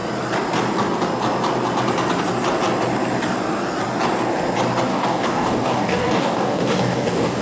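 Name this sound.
torch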